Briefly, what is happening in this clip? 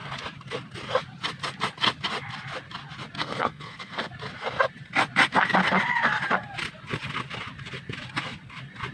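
A metal spatula scraping and clicking against a metal wok as it stirs coconut sugar that has dried into loose granules.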